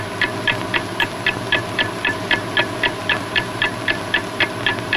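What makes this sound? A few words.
clock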